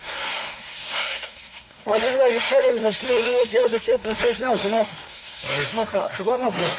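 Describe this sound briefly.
Wheat grain being scooped with a shovel and tossed up for winnowing, showering back down onto the heap and tarpaulin in several scoops.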